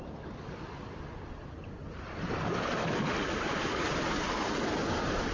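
Small sea wave breaking and washing up a sand beach: a low wash at first, then a hiss of surf that swells about halfway through and dies away near the end.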